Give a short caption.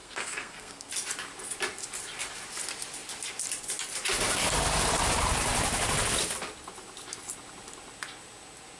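Senegal parrot pulling up a string on a wicker ring: scattered small clicks and rustles of beak, feet and string on the wicker.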